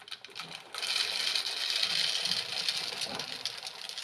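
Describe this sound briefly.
Pedigree dry dog kibble pouring from its bag into a glass jar: a dense rattling clatter of pellets on glass, in two long pours with a short lull between them.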